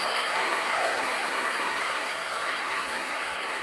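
A large audience applauding, a steady patter of clapping that slowly dies away.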